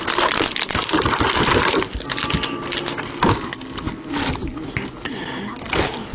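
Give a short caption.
Plastic wrapping being torn and crinkled off a box of trading cards.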